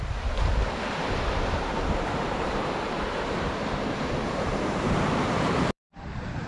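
Small sea waves breaking and washing up a sandy beach in a steady surf wash, with wind buffeting the microphone. About five and a half seconds in, the sound cuts out for a moment and then a quieter steady noise resumes.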